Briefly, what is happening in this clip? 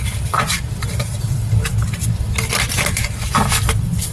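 A deck of cards being shuffled by hand: quick, irregular soft clicks and slides of card edges against each other, over a faint steady low hum.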